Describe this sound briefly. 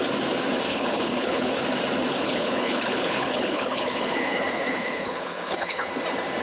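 Running noise heard from inside a moving tram: a steady rumble of wheels on rails and motor hum.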